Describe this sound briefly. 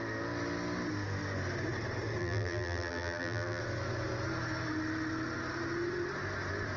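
358 Modified dirt race car's small-block V8 heard from on board at racing speed.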